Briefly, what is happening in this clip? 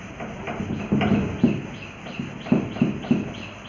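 Whiteboard duster rubbing across the board in repeated back-and-forth strokes as the board is wiped clean, each stroke a short scrubbing swish.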